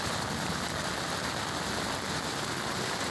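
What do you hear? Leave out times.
Heavy rain pouring steadily onto the street, parked cars and flooded pavement, a dense, even hiss of rain without a break.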